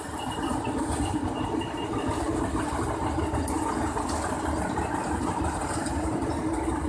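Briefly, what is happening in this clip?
Diesel-electric locomotive hauling passenger coaches past at close range: the engine runs and the wheels clatter on the rails.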